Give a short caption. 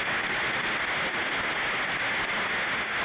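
Heavy hail falling, a dense, steady hiss of countless hailstones striking, with no let-up.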